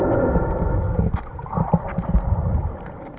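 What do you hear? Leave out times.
Muffled underwater noise from a GoPro in its waterproof housing.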